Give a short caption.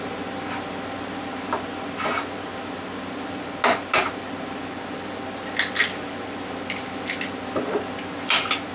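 Eggs being cracked into a small ceramic ramekin: scattered sharp taps and clinks of shell and crockery on the counter.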